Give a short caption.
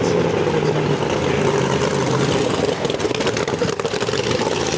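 Sauber-Mercedes C9 race car's twin-turbo V8 running under throttle.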